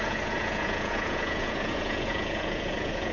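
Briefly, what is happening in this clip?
Heavy diesel truck engine idling steadily.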